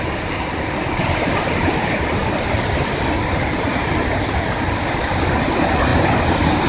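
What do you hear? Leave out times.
River rapids rushing steadily over a shallow rocky bed, a continuous even roar of water with deep rumble in it.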